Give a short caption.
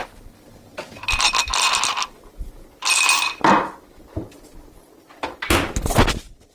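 Glass and ceramic mugs being handled: scattered knocks and clinks.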